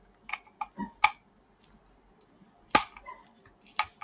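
Small sharp clicks and taps of a precision screwdriver working the screws of a laptop's hard-drive caddy: a few light ticks in the first second and a half, the loudest click about three seconds in, and two more near the end.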